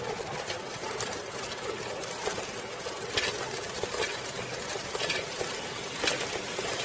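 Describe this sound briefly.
Riding noise from cameras mounted on a Coker Monster Cruiser bicycle: a steady mechanical whir and rattle from the chain and big 36-inch tyres rolling over paving, with a few knocks.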